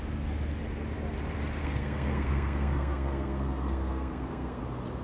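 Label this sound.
traffic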